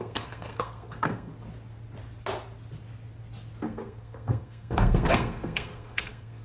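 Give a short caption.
Scattered knocks and thuds of objects being picked up, moved and set down in a room.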